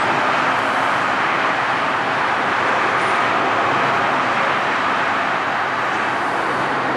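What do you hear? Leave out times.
Washington Metro 7000-series train pulling out of the station: a steady, loud rumble of wheels on rail and running gear.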